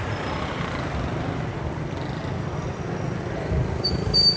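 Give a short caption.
Busy street traffic, with cars and motorcycles passing.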